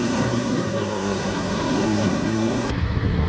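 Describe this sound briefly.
An engine running.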